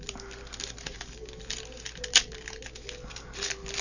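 Foil wrapper of a basketball card pack crinkling as it is handled and torn open by hand: irregular small crackles, with one sharper crackle a little past halfway.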